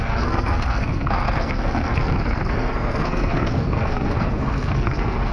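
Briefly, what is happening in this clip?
Chainless downhill mountain bike descending a rough dirt trail at speed: wind rushing over the microphone and tyres rumbling over the ground, with frequent knocks and clatters from the bike.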